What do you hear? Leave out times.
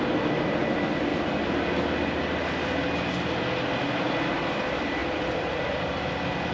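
Heavy diesel truck engine running steadily at speed close by.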